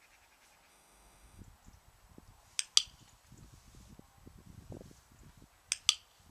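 Two sharp double clicks about three seconds apart, each a pair of clicks a fraction of a second apart, over a low, uneven rumble of wind on the microphone.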